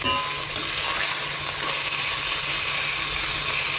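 Chicken breast sizzling steadily as it fries in olive oil in a frying pan, with a short clink about a quarter second in.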